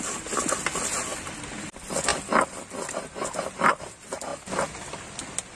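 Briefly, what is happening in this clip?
Stone roller (nora) pushed back and forth over grated coconut on a flat stone grinding slab (shil), grinding it to a paste.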